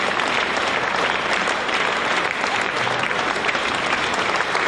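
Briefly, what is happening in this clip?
Audience applauding steadily: dense, even clapping that does not let up.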